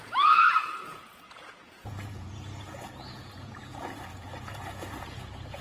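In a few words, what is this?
swimmer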